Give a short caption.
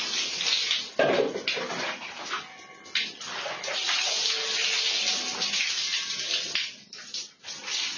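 Water poured from a plastic dipper (tabo) splashing over a person and onto a tiled bathroom floor, in repeated pours broken by short pauses to scoop more from a bucket.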